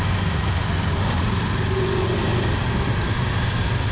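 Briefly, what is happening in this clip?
Honda 400X's parallel-twin engine running steadily while the motorcycle is under way, with wind and road noise over it.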